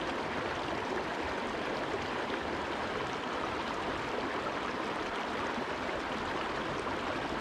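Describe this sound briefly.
Mountain creek water running steadily over rocks: an even, unbroken rush.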